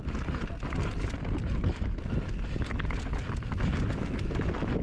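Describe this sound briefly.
Mountain bike descending a dirt trail at speed: steady wind buffeting on the camera microphone, with tyres rolling over dirt and the bike rattling over bumps in many short knocks.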